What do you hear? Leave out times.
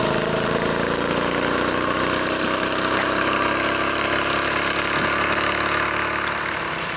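Small single-cylinder four-stroke minibike engine running as the bike is ridden, its pitch rising and falling with the throttle.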